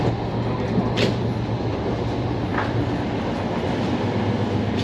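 Running noise of a moving Finnish sleeper train heard inside the carriage: a steady rumble with a low hum, and a few light clicks or knocks at intervals.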